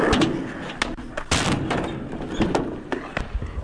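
Skateboard wheels rolling over rough asphalt, with a string of clicks and knocks from the board and one loud slap of the board hitting the ground a little under one and a half seconds in.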